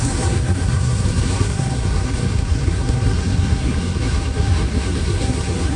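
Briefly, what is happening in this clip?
CSX ES40DC diesel locomotive's multi-chime air horn blowing for a grade crossing.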